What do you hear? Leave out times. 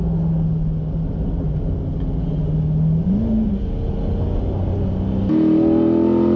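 Twin-turbo C8 Corvette's V8 heard from inside the cabin.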